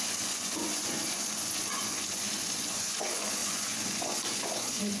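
Masala paste and fenugreek leaves sizzling in hot oil in a metal kadai, stirred with a metal slotted spatula that knocks against the pan now and then.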